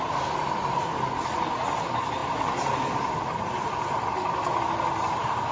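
Model train running on an exhibition layout: a steady motor hum with a constant whine, over the hall's background noise.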